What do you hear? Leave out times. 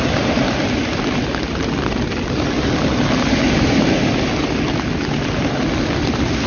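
Sea surf.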